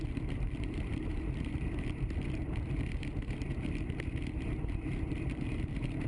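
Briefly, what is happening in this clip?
Steady wind rush on the microphone of a handlebar-mounted camera on a moving road bike, mixed with the hum of tyres rolling on asphalt.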